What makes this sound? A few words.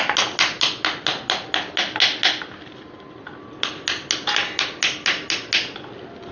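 pomegranate tapping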